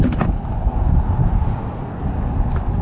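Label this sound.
wind noise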